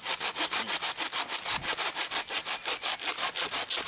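Harbor Freight 8-inch folding pruning saw cutting through a tree branch: fast, even back-and-forth strokes of the toothed blade rasping through the wood, several strokes a second.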